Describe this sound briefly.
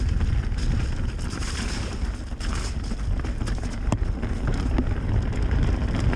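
Wind buffeting the microphone of a camera riding on a mountain bike at speed down a muddy trail, with continuous tyre rumble and frequent rattling knocks from the bike over roots and ruts.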